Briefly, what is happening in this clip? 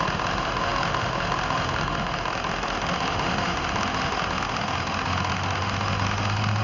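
Ford 6.0L V8 diesel engine idling steadily, with a clattering diesel tick.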